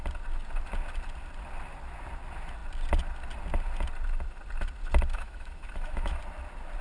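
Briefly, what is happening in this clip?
Tyres rolling over a loose gravel track, heard through wind buffeting the mounted action camera's microphone, with a few sharp knocks from bumps.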